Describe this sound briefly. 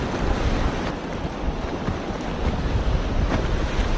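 River rapids rushing loudly around an open canoe's hull, with wind noise on the microphone.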